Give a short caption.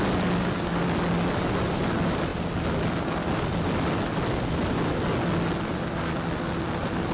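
Radio-controlled model airplane's motor and propeller droning steadily in flight, with wind rushing over the onboard microphone.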